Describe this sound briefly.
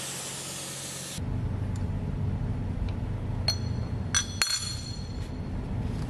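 CNC milling machine cutting an aluminium bracket with an end mill.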